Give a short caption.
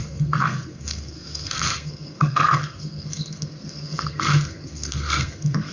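Kitchen knife chopping fresh mint leaves on a wooden chopping board.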